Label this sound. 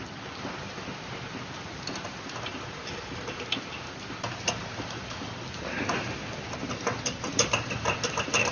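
scrubbing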